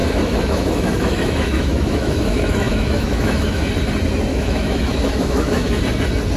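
Empty freight cars of a Union Pacific train rolling past at a grade crossing: a steady rumble with wheels clattering over the rail joints.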